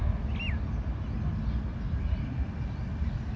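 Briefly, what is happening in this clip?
Small birds chirping and calling here and there.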